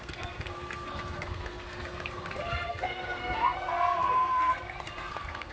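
Girls' high-pitched voices calling and shouting on a softball field, loudest about two and a half to four and a half seconds in, with a few sharp ticks and a steady faint hum underneath.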